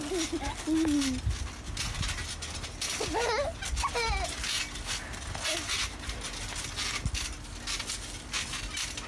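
Children squealing and giggling in short bursts, with scattered thumps and rustles from jumping on a trampoline.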